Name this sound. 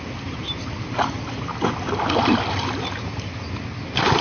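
fish splashing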